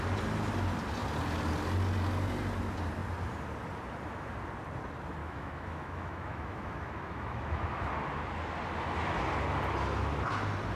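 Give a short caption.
Street traffic ambience.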